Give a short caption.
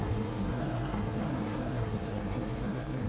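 Honda CBR600 F2's inline-four engine while riding, heard with heavy wind rush on the helmet microphone.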